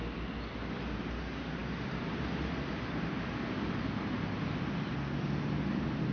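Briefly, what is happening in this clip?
Road traffic.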